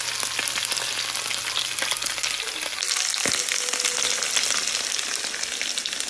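Chicken wings and drumsticks frying in their own rendered fat in a skillet, no oil added: a steady sizzle with many scattered crackles and pops.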